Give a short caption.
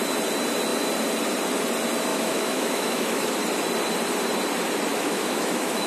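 Rubber profile extrusion and vulcanization line running: a loud, steady rushing machine noise with a thin high whine held throughout.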